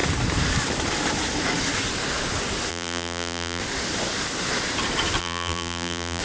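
Steady hiss of skis sliding over groomed snow while being towed uphill on a T-bar lift, with a brief patch of fine rattling clicks a little before the end.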